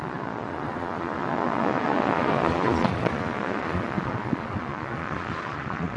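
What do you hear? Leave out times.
A car passing on the road.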